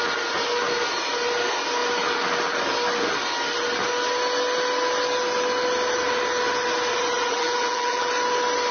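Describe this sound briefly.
Electric hand mixer running steadily with a constant motor whine as its beaters work through thick cake batter.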